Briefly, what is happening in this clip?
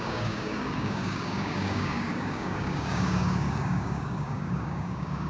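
Road traffic: a steady low engine hum with engine and tyre noise swelling and fading a few times as vehicles pass.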